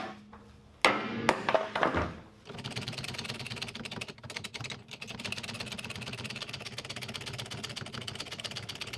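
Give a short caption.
Sledgehammer blows ringing on a steel pump-jack wrist pin, driving the tapered pin out of its crank-arm bore.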